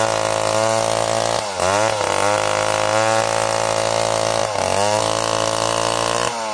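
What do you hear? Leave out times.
Stihl chainsaw's two-stroke engine running at high revs while cutting through timber.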